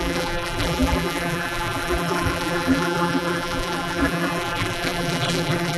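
Johnford SV24 vertical machining center standing powered up at idle with its axes still: a steady electrical hum and hiss, with a low throb repeating about once a second.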